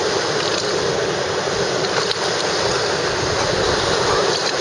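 Steady rush of whitewater around an inflatable raft running a river rapid.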